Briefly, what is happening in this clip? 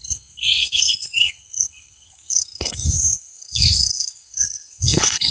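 Outdoor nature ambience: a steady high insect buzz with short bird chirps, broken by a few dull low thumps and brief noisy bursts.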